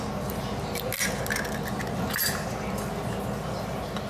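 An egg being opened into a ceramic bowl and the shell set aside: two light, sharp clicks of shell and hands against the bowl and counter, about a second and about two and a half seconds in.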